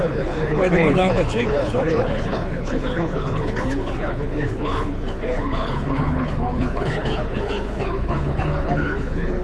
market, Oprtalj, Croatia - small talks
sunday, antique market, slowly walking around, voices - small talks, bargaining, car, vinyl plate
9 September 2012, 12:13